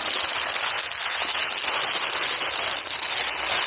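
A thin black plastic sheet crinkles as it is gathered up and folded by hand. The dense rustling goes on without a break, then cuts off suddenly at the very end.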